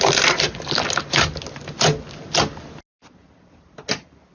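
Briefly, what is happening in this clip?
Slime clicking and popping as fingers poke, press and squeeze it, a quick run of sharp separate pops.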